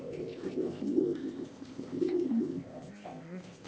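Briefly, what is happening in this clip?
Domestic pigeons cooing, a run of repeated coos that swell and fade one after another.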